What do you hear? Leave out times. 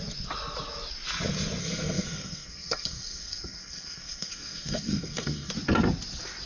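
Scattered knocks and clatters.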